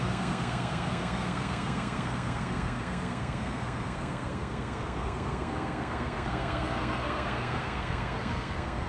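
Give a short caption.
Metra bi-level gallery passenger cars rolling past on the track, a steady rumble of steel wheels on rail with a low hum underneath.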